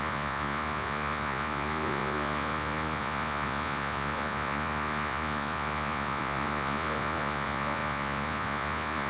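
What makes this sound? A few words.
vehicle engine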